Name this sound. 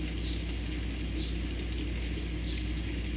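birds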